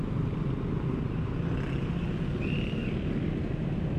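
Busy street traffic: motorcycles and motorcycle tricycles running and passing close by, a steady low engine rumble. A short high-pitched tone sounds about two and a half seconds in.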